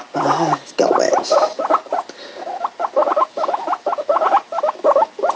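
Guinea pig chewing a piece of cucumber fed from the fingers: quick, repeated small crunching bites.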